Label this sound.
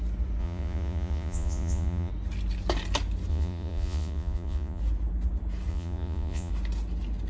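tape measure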